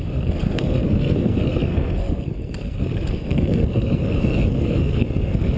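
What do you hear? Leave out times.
Wind buffeting a helmet-mounted camera's microphone while a mountain bike runs fast down a gravel track, mixed with the rumble of the tyres on loose dirt. The noise swells and eases throughout.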